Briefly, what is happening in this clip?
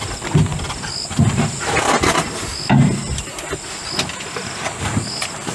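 Night insects.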